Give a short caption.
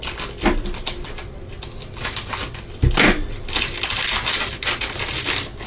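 Trading cards being shuffled and flipped in gloved hands: irregular crinkling and rustling.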